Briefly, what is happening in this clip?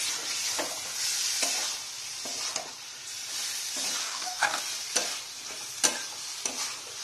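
Mutton pieces and fat sizzling in hot fried spice paste in a metal kadai, stirred and scraped with a metal spatula.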